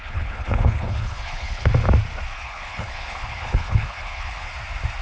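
Mountain creek water rushing over boulders as a steady hiss, under a low rumble on the microphone. Several sharp knocks break through it, the loudest about a second in and again about two seconds in.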